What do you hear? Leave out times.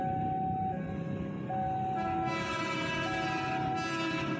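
Level-crossing warning signal sounding an alternating two-note ding-dong.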